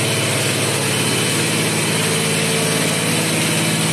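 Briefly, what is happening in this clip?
Sludge-drying plant machinery running: a steady mechanical hum and whir from motors and pumps, with a low drone that shifts a little in pitch now and then.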